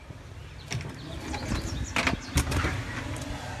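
A front storm door and entry door being opened and passed through: a run of latch clicks and knocks with handling noise, starting about a second in and growing louder, the sharpest knock just before the end.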